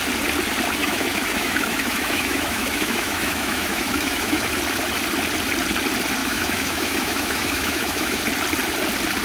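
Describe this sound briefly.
Several thin streams of water falling from mossy rocks into a shallow pool, a steady trickling and splashing.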